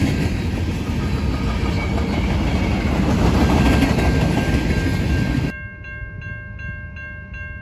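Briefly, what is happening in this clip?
Diesel freight train led by Norfolk Southern locomotives: heavy engine rumble.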